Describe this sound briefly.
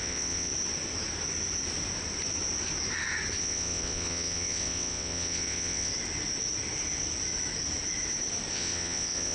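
Insects trilling steadily on one high pitch.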